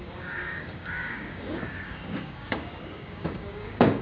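Crows cawing three times in quick succession, then a click and, near the end, a louder sharp clunk as a car door is opened.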